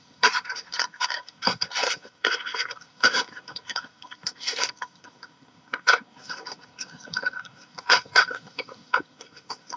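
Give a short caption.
A screwdriver working screws out of the plastic packaging base of a die-cast model car, with the model and packaging handled: irregular scratches, scrapes and small clicks.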